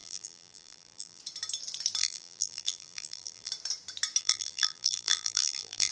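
Hot oil crackling and popping in gram-flour batter just after it is poured in. A dense run of sharp crackles starts about a second in and grows busier.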